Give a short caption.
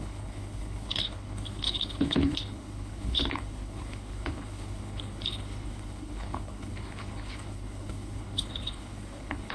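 Small parts of an airsoft rifle's trigger mechanism being handled: scattered light clicks and taps of plastic and metal pieces, pliers and the housing against each other and the wooden board, with a few sharper knocks among them. A steady low hum runs underneath.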